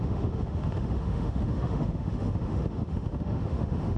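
Strong wind buffeting the microphone on a motorboat running fast through choppy water, with the hull and Evinrude 70 outboard underneath it as a steady rush.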